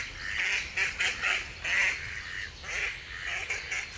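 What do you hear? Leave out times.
Songbirds sing high trilling phrases.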